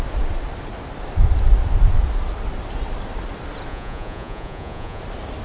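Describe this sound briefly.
Marsh ambience: a steady high insect trill, with scattered faint chirps from the swallows flocking over the water.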